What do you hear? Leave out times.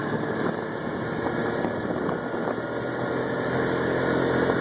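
ATV engine running steadily while the quad rides along a paved road.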